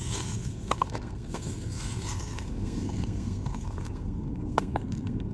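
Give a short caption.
Two cats eating wet cat food from shallow plates, with soft chewing and smacking.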